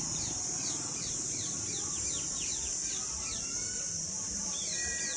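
Birds chirping over and over in short falling notes, about three a second, over a steady high-pitched buzz.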